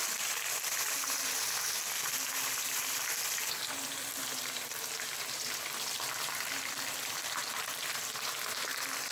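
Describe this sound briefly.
Mustard seeds popping in hot oil, scattered sharp pops coming more and more often.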